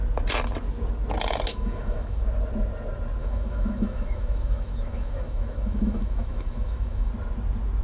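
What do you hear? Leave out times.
Handling sounds of an iPhone X on a work table.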